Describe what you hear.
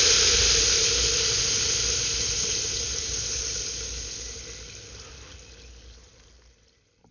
Sound effects > Natural elements and explosions
Effervescent granules poured into liquid and reacting naturally. Great for chemical reactions, liquid detail, or organic texture.